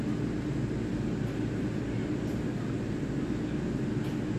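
Taiwan Railway EMU3000 electric train set alongside the platform, giving a steady drone with a low hum and no breaks.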